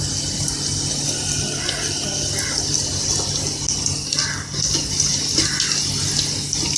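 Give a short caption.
Hot oil sizzling in a pressure cooker as bay leaves and asafoetida fry in it, a steady hiss with small crackling pops.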